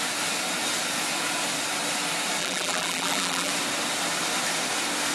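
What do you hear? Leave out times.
Polyethylene wax production line machinery running: a loud, steady mechanical hiss and hum with a few constant tones through it.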